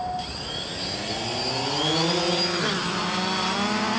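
Quadcopter drone's electric motors and propellers spinning up for take-off under a payload: a buzzing whine that rises in pitch from about a second in, dips briefly near three seconds, then holds fairly steady as it hovers.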